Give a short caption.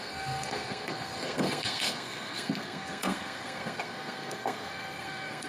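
Clicks and knocks of the oil access door on a Piper Aztec's engine nacelle being unlatched and opened for an oil check.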